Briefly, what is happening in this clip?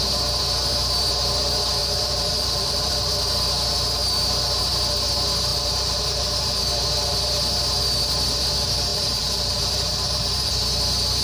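Steady industrial ambient drone from a film soundtrack: a low hum under faint humming tones, with a constant high hiss on top, unchanging throughout.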